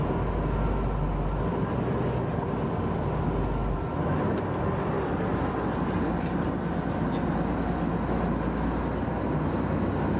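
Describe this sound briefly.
A fire engine's diesel engine and road noise heard from inside the cab while driving.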